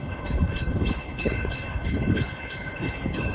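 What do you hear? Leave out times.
Railroad crossing bell ringing with rapid, evenly repeated strikes.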